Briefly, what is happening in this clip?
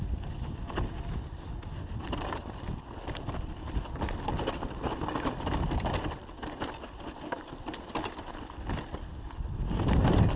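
Mountain bike riding down a rough dirt singletrack: a continuous deep rumble from the tyres and wind on the microphone, with frequent rattles and knocks as the bike goes over stones.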